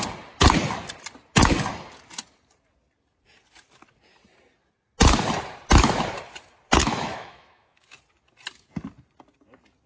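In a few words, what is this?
rifle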